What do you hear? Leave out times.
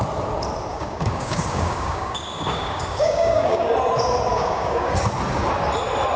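Futsal being played on a wooden indoor court: repeated kicks and bounces of the ball and brief high squeaks of shoes on the floor, with players calling out, all echoing in a large sports hall.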